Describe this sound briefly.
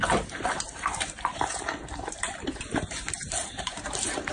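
Golden retriever puppy eating chopped raw vegetables from a plate.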